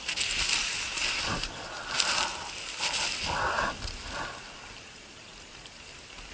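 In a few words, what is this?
footsteps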